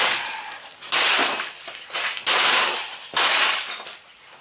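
Four heavy blows smashing a Gateway CRT computer monitor, each one a sharp crack followed by plastic and glass breaking and scattering, about a second apart.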